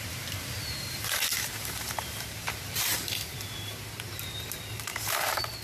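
Hands scooping a gritty potting mix of garden soil and carbonized rice hull and packing it into a pot around a tree's roots: four rough rustling scrapes about a second and a half apart, over a steady low hum.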